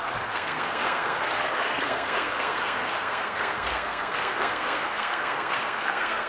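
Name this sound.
applause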